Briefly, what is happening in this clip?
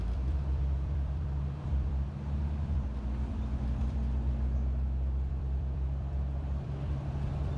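Inside a Scania double-decker bus on the move: the engine's low, steady running note over road noise.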